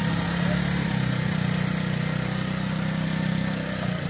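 Small motorcycle engine running steadily as it pulls away under load, towing a cart-mounted stationary engine to tow-start it.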